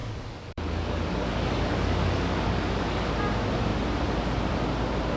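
Steady rushing wind noise on an outdoor microphone, with a low rumble. It starts abruptly after a brief gap about a second in.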